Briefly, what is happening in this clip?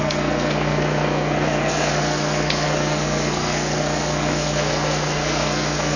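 Fire hose spraying water with a steady hiss, over an engine running steadily.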